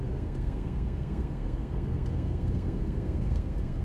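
Inside a car's cabin while driving slowly on a gravel road: a steady low rumble of the engine and tyres on the gravel.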